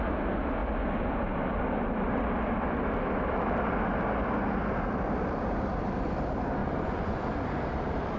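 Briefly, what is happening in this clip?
Airbus Beluga XL's twin Rolls-Royce Trent 700 turbofans at take-off thrust as it rolls, lifts off and climbs away.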